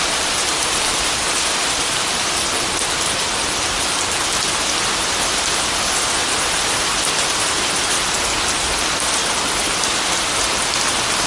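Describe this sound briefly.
Steady recorded rain: an even hiss with faint, scattered drop ticks, used as the masking track of a layered subliminal affirmation audio.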